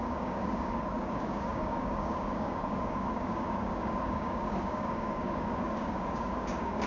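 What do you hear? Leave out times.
Steady hum of a stationary 205 series electric train heard from its driver's cab, with a constant whine near 1 kHz and a few faint clicks.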